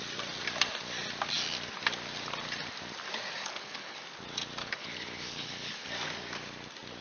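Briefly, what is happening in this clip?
Cyclo-cross bikes riding over grass: tyre and drivetrain noise with scattered sharp clicks over a steady outdoor hiss.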